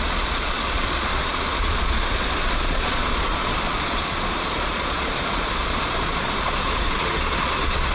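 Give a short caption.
Rocky mountain stream rushing steadily over boulders and small cascades, heard close to the water, with a low rumble underneath.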